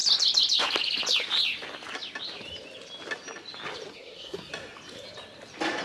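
Songbird singing: a rapid run of high repeated notes falling in pitch over about the first second and a half, followed by fainter, scattered chirps.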